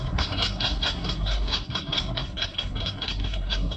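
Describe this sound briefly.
Chairlift haul rope and running gear rattling as the chair rides the line.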